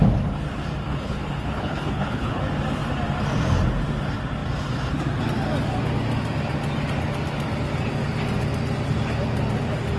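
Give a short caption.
Engines of an asphalt paver and the tipper truck feeding it, running steadily.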